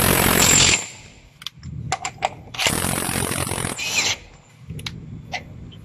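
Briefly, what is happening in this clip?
Keyang cordless impact wrench hammering on 41 mm truck wheel nuts, breaking them loose and spinning them off.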